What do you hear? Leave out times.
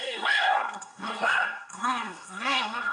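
Miniature schnauzer barking in play.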